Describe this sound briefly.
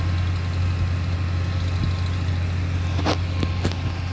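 Heavy diesel road-works machinery running with a steady low drone.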